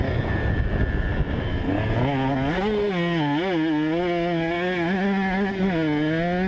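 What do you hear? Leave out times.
KTM 150 SX two-stroke single-cylinder motocross bike engine heard close up from on the bike, its pitch rising and falling again and again as the throttle is worked through sand corners and straights.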